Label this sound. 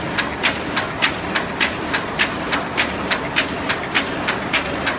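carton erecting machine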